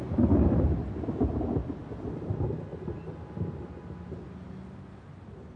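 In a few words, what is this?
rumble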